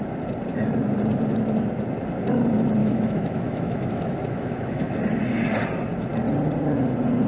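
A dog growling in several low, drawn-out bouts at its own reflection in the side mirror, over the steady road noise inside a moving truck's cab.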